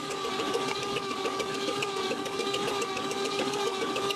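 Starter cranking a 1961 Chevy Apache's 235 stovebolt inline-six with the valve cover off. It is a steady whine over rapid, even ticking from the rocker arms. The engine turns over without firing while the valves are checked, and all of them are now opening and closing after one had been sticking.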